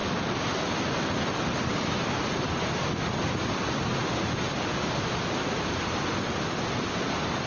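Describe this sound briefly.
Steady rushing of a swollen, turbulent river at a weir: an even, unbroken roar of fast-flowing water.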